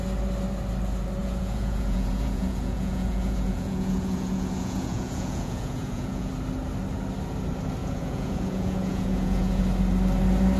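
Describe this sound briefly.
Diesel engines of tractors and a John Deere self-propelled forage harvester running steadily under load while the harvester chops maize into a trailer.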